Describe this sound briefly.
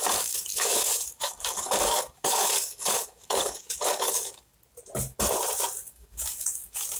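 Plastic bags and packing crinkling and rustling as they are handled and lifted out of a cardboard box, in a run of irregular bursts with short pauses.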